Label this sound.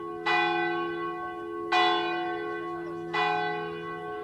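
church bell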